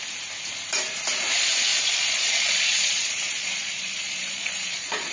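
Fish heads sizzling steadily in hot oil in a steel kadhai as the fried pieces are lifted out with a steel spatula, which clinks sharply against the pan about a second in and again near the end.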